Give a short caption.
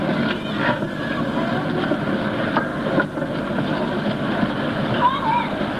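Steady, dense city street noise with snatches of passers-by's voices, picked up on a moving handheld camcorder.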